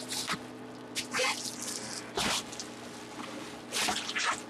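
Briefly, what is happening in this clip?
Bubble wrap rustling and crinkling in irregular bursts as hands unwrap a football helmet.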